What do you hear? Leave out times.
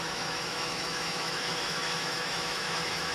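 Metal lathe taking a steady roughing cut, 100 thousandths deep, on the outside diameter of a locking collar blank: the spinning chuck and the cutting tool running under load as chips come off.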